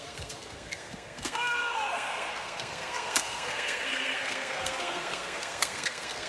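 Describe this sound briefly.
Badminton rally.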